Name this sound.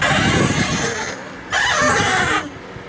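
wind noise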